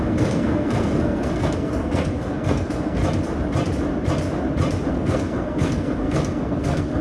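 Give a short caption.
Ronaldson & Tippett stationary oil engine running steadily.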